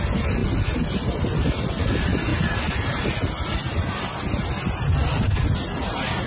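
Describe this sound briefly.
CNC laser cutting head cutting through sheet steel, a steady hiss of assist gas jetting from the nozzle into the cut.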